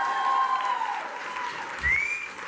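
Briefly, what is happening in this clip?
Audience applauding and cheering.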